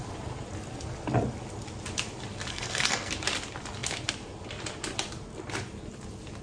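A plastic soup pouch crinkling as it is handled and squeezed out into a pot, a dense run of crackles through the middle seconds. A single knock comes about a second in, before the crinkling.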